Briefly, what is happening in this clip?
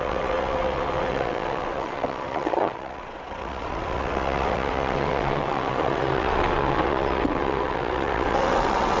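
Hidromek HMK 102B backhoe loader's diesel engine running under load, its pitch shifting as the front bucket works.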